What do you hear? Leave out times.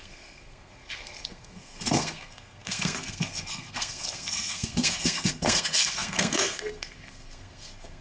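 Plastic parcel wrap and a cardboard box being torn open and handled, rustling and crinkling in irregular bursts with occasional sharp knocks.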